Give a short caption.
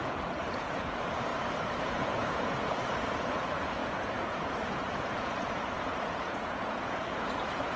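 A river's fast current flowing past the bank: a steady, even rush of moving water.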